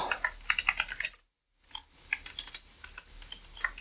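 Computer keyboard typing: a run of quick key clicks, a brief pause about one and a half seconds in, then lighter, sparser typing.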